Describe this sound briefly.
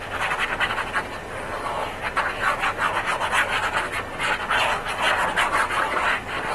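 Plastic squeeze bottle's applicator tip scraping back and forth across paper, spreading liquid glue in quick strokes.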